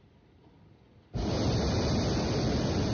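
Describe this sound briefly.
Hot air balloon's propane burner firing in repeated blasts.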